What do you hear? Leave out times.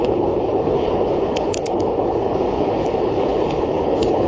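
Homemade waste-oil burner's electric blower forcing air through the burner pipe into a bucket fire of cardboard and pine.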